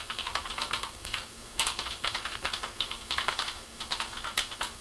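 Typing on a computer keyboard: a run of quick, irregular keystrokes.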